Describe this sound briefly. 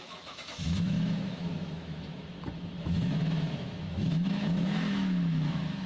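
Toyota Tundra pickup's engine revved while standing, heard from inside the cab.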